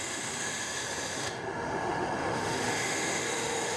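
Bowl gouge shear-cutting the outside of a small spinning wooden bowl on a wood lathe: a steady hiss of shavings coming off. The cut eases for about a second, about one and a half seconds in, then picks up again. Near the end a faint steady hum of vibration joins in.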